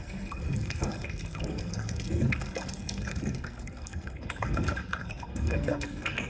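Engine oil pouring from a quart bottle into a semi-transparent polyethylene pump tank: a faint stream of many small dripping ticks.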